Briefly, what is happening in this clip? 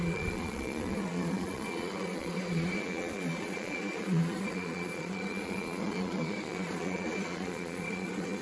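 Kirby Sentria upright vacuum cleaner running on carpet: a steady motor hum with a high whine above it.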